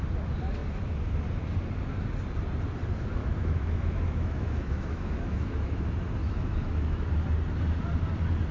fish market near Galata bridge, Istanbul
walking through the small fish market near the Galata bridge
February 2010